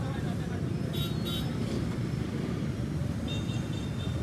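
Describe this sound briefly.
Busy street ambience: a steady traffic rumble with vehicle horns tooting several times, and voices in the background.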